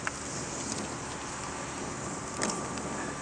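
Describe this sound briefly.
A steady low motor hum.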